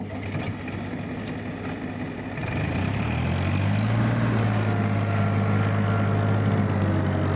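Farm tractor's diesel engine running at idle, then revving up about two and a half seconds in and holding a higher, steady speed as the tractor pulls away.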